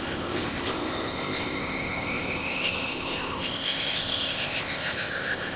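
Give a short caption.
Metal being machined in a workshop, squealing steadily with high pitches that glide up and down.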